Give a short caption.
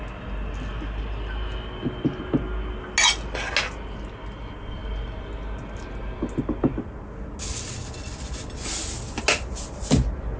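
Dishes and cutlery clinking and clattering over several short edited clips, with scattered sharp clinks.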